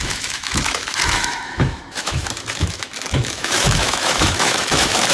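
Clear plastic bag crinkling and rustling as foil packets of diamond-painting drills are handled and pushed into it, denser and louder in the last second and a half, with scattered soft thumps.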